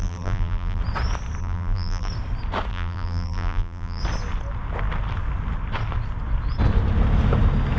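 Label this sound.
street ambience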